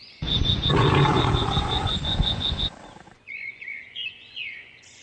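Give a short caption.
Lion roaring.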